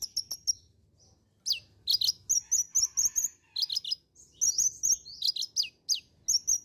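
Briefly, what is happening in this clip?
Copper-throated sunbird (kolibri ninja) singing a fast, varied stream of high twittering trills and chirps, broken by short pauses.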